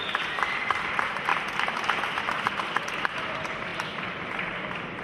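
Audience applauding, with scattered individual claps that thin out and grow quieter toward the end.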